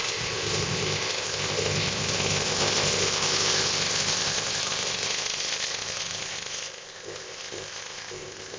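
A pack of go-karts accelerating away from the race start and passing close by, their engines swelling to a peak about three to five seconds in, then fading as they pull away round the track.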